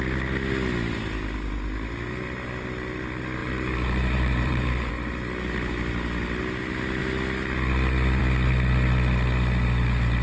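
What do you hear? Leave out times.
Two-stroke paramotor engine and propeller running in flight, heard from a helmet-mounted camera.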